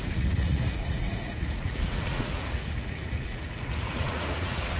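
Small waves washing onto the shore with a fizzing hiss that swells and fades about every two seconds, over wind rumbling on the microphone.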